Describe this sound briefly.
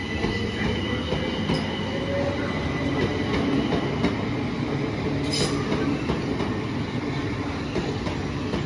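Southern Class 377 Electrostar electric multiple unit running past along the platform, wheels rumbling on the rails.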